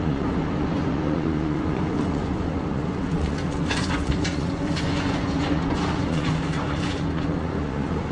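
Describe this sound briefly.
Excavator diesel engine running steadily while the machine loads a steel dump truck.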